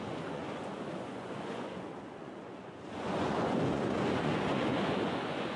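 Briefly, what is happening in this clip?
Pacific Ocean surf breaking on a beach.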